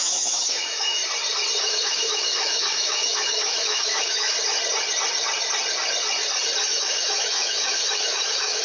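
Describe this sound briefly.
Van Norman 777S boring bar running, its cutter boring out a cylinder of a cast-iron 454 big-block Chevy block under automatic feed, with a steady grinding rattle of the cut.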